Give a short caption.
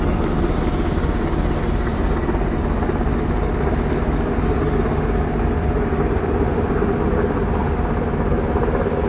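Black Hawk-type military helicopter flying overhead.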